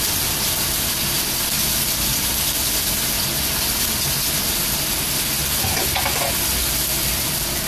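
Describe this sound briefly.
Tuna sautéing in oil in a stainless steel wok, a steady sizzle.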